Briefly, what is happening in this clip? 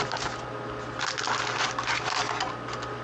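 Foil-wrapped trading-card packs crinkling and clicking as they are handled and stacked, in two spells of small rustles with a short lull between them, over a faint steady low hum.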